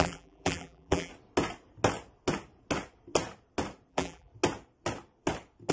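Small boxes tapped as a homemade percussion instrument, keeping a steady beat of short knocks, about two a second, counting out beats in 3/4 and 4/4 time.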